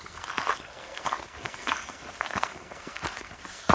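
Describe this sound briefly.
Footsteps of a hiker walking uphill on a dirt and rock trail: a steady run of short scuffs and steps.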